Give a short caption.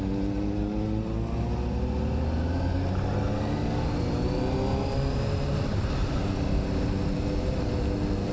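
Honda CBR motorcycle engine under way.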